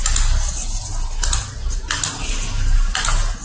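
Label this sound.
computer mouse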